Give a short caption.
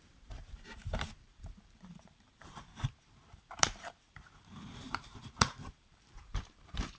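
Scissors snipping the wire ties that hold toy cars to a cardboard packaging insert.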